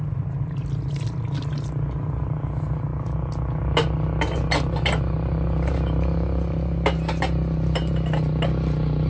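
Tableware clinking and knocking in scattered short clinks, thickest in the second half, over a steady low hum.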